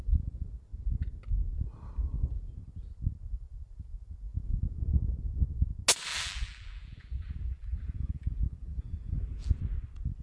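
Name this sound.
rifle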